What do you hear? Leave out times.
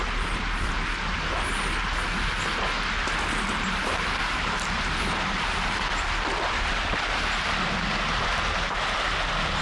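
Steady rushing hiss of a river flowing past, with a low wind rumble on the microphone and a few faint clicks.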